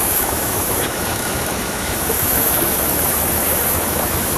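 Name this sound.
marsh ambience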